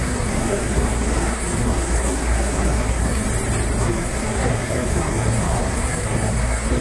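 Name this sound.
electric train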